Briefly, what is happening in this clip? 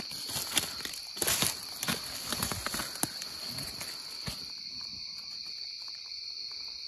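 A steady, high-pitched chorus of night insects.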